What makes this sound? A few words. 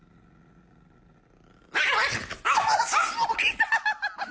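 dog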